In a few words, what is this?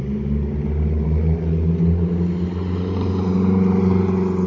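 car exhaust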